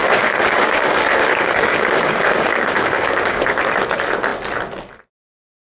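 Audience applauding, dense clapping that thins and fades, then the sound cuts off abruptly about five seconds in.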